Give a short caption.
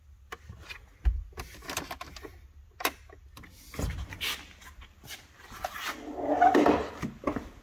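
Irregular knocks, clunks and handling noises from work inside a car interior.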